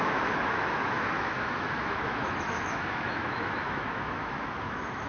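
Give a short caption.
Traffic passing on a city street.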